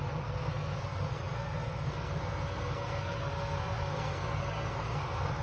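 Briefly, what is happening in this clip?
Supercharged LS-swap V8 in a 1985 Camaro IROC-Z idling steadily, with a constant high tone over the engine's rumble.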